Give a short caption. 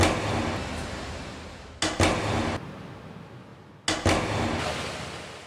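A door shutting.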